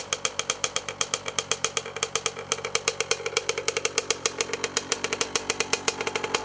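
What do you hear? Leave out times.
2005 Honda CR85RB's 85cc single-cylinder two-stroke engine idling on its stock exhaust, still warming up from a cold start.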